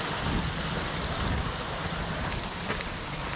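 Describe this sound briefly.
Hot-spring-fed creek rushing and splashing over boulders.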